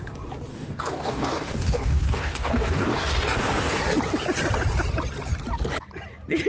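A plastic kayak tipping over at a bank, with the water splashing and sloshing as the person goes in. Near the end comes a brief, louder sound of another kind.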